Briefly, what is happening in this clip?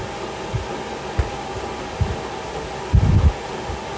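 Irregular dull low thuds and rumbles as a composite baseball bat is rolled by hand back and forth between the rollers of a bat-rolling press, over a steady background hum.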